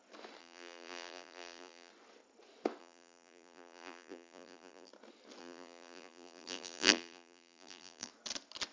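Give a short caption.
Plastic latches on a foam drone carrying case clicking as they are undone, with the foam scraping and rubbing as the case is handled and the lid opened.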